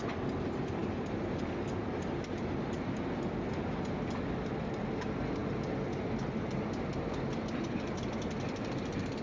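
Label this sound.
diesel locomotive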